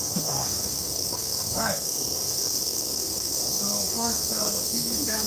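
Cicadas buzzing in the trees: a continuous, even, high-pitched drone that holds steady throughout, with faint voices in the background.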